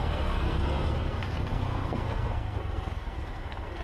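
Honda XR125 motorbike's single-cylinder engine running under way, a steady low hum that eases off after about two seconds, with a few light clicks.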